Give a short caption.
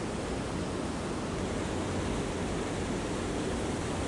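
Waterfall running with a decent flow, its water crashing steadily into a rock pool.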